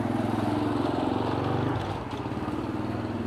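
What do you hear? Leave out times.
Diesel-electric locomotive engine running as the locomotive moves slowly.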